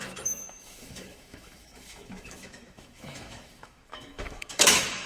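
Footsteps and metal clanks as a person climbs down the steps of a scissor-lift work platform, with scattered knocks and rattles. There is a louder short scuff about five seconds in.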